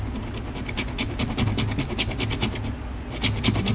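Plastic scratcher tool scraping the coating off a scratch-off lottery ticket in a rapid run of short, faint strokes.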